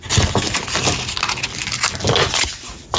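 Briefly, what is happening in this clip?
A paper tag being pulled off a strand of acrylic beads: light crinkling and tearing of the paper mixed with soft clicks of the plastic beads.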